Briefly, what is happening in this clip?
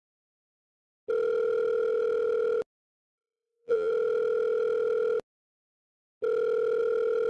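Telephone ringback tone while an outgoing call waits to be answered.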